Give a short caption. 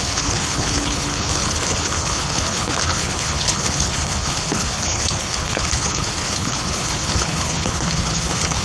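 Light rain.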